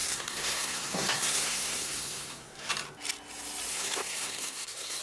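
Dry rice grains pouring from a plastic bag onto chicken and vegetables in a casserole dish: a steady rustling hiss with a few clicks.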